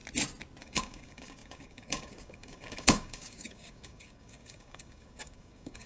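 Light clicks and knocks of 3D-printed plastic tail parts being handled and pushed together as the horizontal stabilizer is test-fitted onto the fin, a handful of separate taps with the sharpest about two and a half seconds in.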